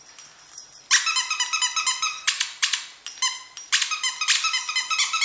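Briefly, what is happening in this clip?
Toy goldendoodle puppy yapping.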